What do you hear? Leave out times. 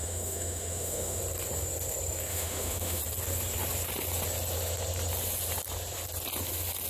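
Footsteps crunching through freshly mowed dry grass and tangled vines, with scattered crackles of stems breaking underfoot over a steady low hum.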